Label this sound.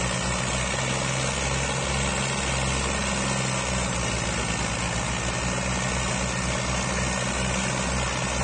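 tractor engine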